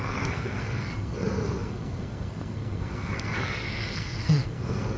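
A sleeping dog snoring faintly: two slow, drawn-out breaths, one at the start and one from about three seconds in.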